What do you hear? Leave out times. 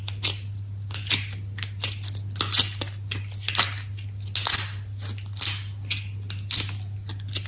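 Soft clay being squeezed, pulled apart and stretched by hand, giving sticky crackles and tearing pops.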